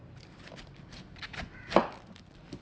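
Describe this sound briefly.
Kitchen knife cutting into a raw cauliflower head on a plastic cutting board as the head is split apart, with a few sharp knocks and cracks.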